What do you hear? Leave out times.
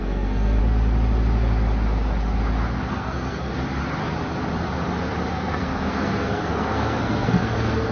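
Jeep Wrangler JL Rubicon engine running at low speed as the 4x4 crawls through deep ruts, its revs rising and falling under load.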